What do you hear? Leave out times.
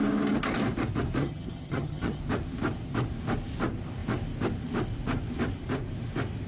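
Desktop printer printing a page: the print mechanism and paper feed work in a steady, regular run of clicks.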